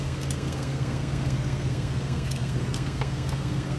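A few faint, sharp clicks of jewelry pliers and small metal jump rings and beads being handled, over a steady low hum.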